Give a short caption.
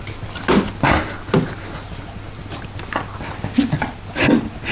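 Small dog making short, sudden noises while tussling with a kitten, mixed with scuffling and bumps.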